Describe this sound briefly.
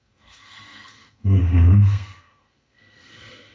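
A man breathing through his nose, faint and hissy.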